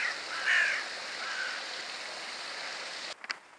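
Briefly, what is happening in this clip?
Small stream of water pouring from an outlet at the base of a brick wall: a steady rushing.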